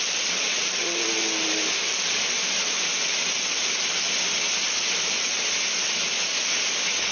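Heavy tropical rain falling in a steady downpour, an even hiss without a break.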